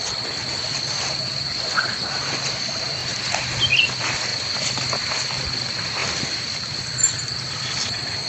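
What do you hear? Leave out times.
Origami paper being handled and creased on a wooden table.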